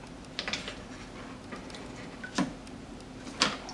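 Three or four short, sharp clicks and taps from a wrench working the brass compression fitting on a leaking inline refrigerator water filter, over a low steady hum.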